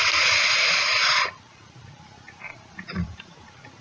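A person blowing out one long breath through pursed lips, a steady hiss that lasts about a second and a half and cuts off suddenly.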